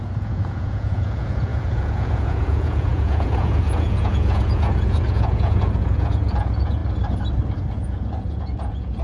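A 1984 Chevy 2500 wrecker's big-block 454 V8 running as the truck moves over gravel, its low rumble swelling to a peak around the middle and then easing. A steady rattle of clanks and clicks rides over the engine.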